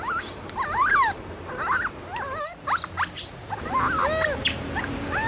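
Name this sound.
animal calls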